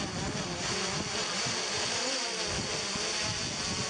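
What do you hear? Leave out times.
DJI Mavic Pro quadcopter's propellers whining overhead, the pitch wavering as the motors work, with gusty wind rumbling on the microphone underneath.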